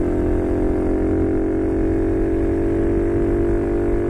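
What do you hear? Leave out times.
Honda Cross Cub JA45's 110 cc single-cylinder engine pulling on the move, its note rising in pitch and falling back briefly a few times at the gear changes.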